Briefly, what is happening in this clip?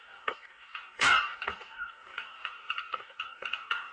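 Paintball gunfire: scattered sharp pops and cracks from markers firing and paintballs striking.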